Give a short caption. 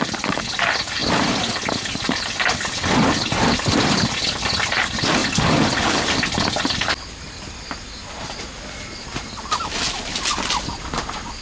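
Hands mixing wet pig feed in a plastic bucket: squelching, sloshing and scraping against the bucket wall, with many small clicks.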